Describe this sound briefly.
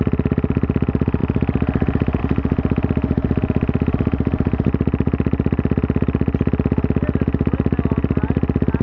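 Suzuki DR-Z400S dirt bike's single-cylinder four-stroke engine, bored out to 440 with a full Yoshimura off-road exhaust, revving up and down several times.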